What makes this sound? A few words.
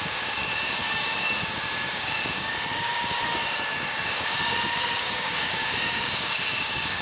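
belt sander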